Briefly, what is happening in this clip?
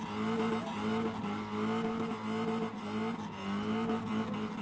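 Small car engine held at high revs during a tyre-smoking burnout, the revs wavering up and down with the spinning tyres.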